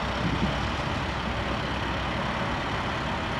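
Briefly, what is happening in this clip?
The Maxxforce 10 diesel engine of an International 7500 crane truck running steadily while driving the crane's hydraulics.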